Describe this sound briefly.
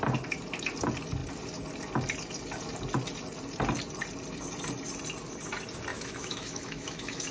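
Egg-and-flour-coated cauliflower florets deep-frying in hot olive oil: a steady sizzle with scattered sharper crackles.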